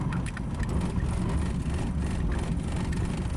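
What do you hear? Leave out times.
Fournier RF-5 motor glider's engine running at low power while the aircraft rolls and taxis after landing, heard from inside the cockpit along with the rumble of the wheel on the tarmac.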